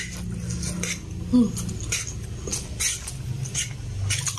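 Close-miked, wet chewing and mouth clicks from a mouthful of soft noodles, irregular at about two a second. A fork scrapes and clicks against the plate as it stirs and lifts noodles, with one brief louder squeak about one and a half seconds in.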